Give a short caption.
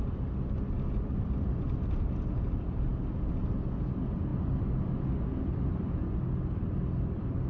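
Steady road noise of a car cruising on a concrete expressway, heard from inside the cabin: a continuous low rumble of tyres and engine.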